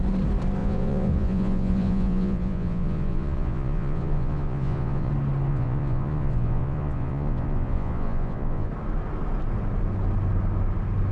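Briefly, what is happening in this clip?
BMW M6's twin-turbo V8 heard from inside the cabin under way.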